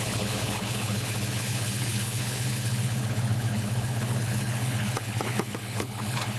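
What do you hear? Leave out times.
1972 Chevrolet pickup's engine idling steadily.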